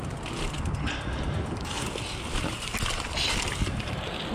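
Mountain bike rolling over a wooden boardwalk and onto concrete: a steady low tyre-and-frame rumble with wind buffeting the microphone, and two short hissing bursts about three seconds in.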